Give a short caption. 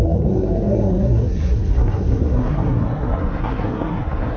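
Wind buffeting a GoPro Hero5 Black's microphone while skiing downhill at about 25–30 km/h: a loud, steady low rumble. The hiss of skis sliding on packed snow comes and goes over it.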